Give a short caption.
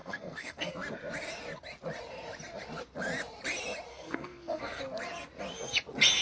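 A litter of piglets grunting and squealing as they crowd around and nose at something.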